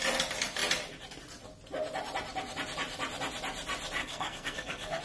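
A smoothing tool rubbed quickly back and forth over the protective paper of a diamond painting canvas, a rapid scratchy rubbing, pressing out a pucker in the canvas adhesive. It opens with a louder rustle of paper in the first second.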